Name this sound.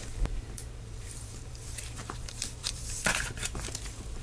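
trading cards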